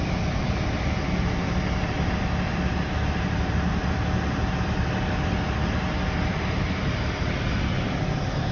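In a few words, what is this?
golf cart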